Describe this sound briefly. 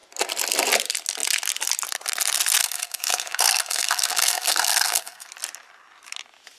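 A few sharp clicks and crackles as a cardboard advent calendar door is pushed open.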